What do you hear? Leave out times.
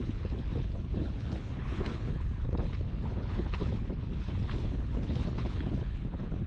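Wind buffeting the microphone, a steady low rumble, with a few scattered light knocks and clicks.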